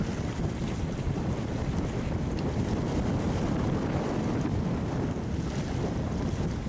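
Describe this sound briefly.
Strong wind blowing across the camera microphone: a steady, heavy rumble of wind noise that does not let up.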